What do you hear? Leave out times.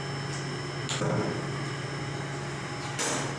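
Metal rods and racks clanking against each other and the rails of the gold-plating tanks.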